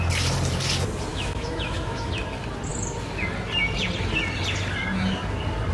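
Small birds chirping: a series of short, quick, falling calls. Under them, faint rustling of hands mixing dry puffed rice in steel plates.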